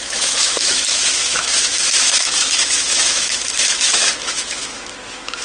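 Bubble-wrap packaging crinkling and rustling as a small part is lifted out of its box and unwrapped by hand. The sound dies away about four seconds in.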